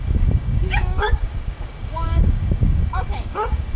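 A dog giving short yips or barks in three brief clusters: about a second in, just after two seconds, and around three seconds in.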